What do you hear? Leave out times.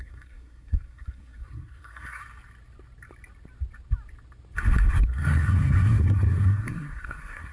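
Muffled underwater sound of a swimming pool heard through an action camera's waterproof housing.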